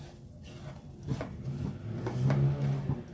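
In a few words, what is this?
spatula stirring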